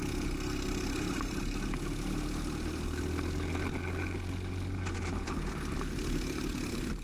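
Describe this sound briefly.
Briggs & Stratton LO206 single-cylinder four-stroke kart engine running at racing speed, heard onboard; its note holds strong on the straights and drops back several times as the driver lifts for corners, with the engine of a kart close ahead mixed in.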